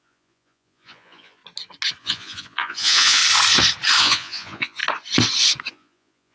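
Rustling, scraping and sharp knocks of the recording phone or tablet being handled right at its microphone, with the loudest knock about five seconds in.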